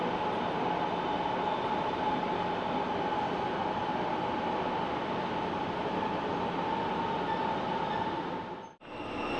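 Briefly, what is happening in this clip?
Steady hum and whine of a DB class 147 electric locomotive and its double-deck train standing at an underground platform, with several steady tones over a noisy rumble.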